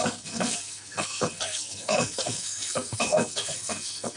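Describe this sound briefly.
Crumbled firm tofu frying in olive oil in a hot pan, sizzling with a steady hiss while a utensil stirs it, knocking and scraping against the pan at irregular moments.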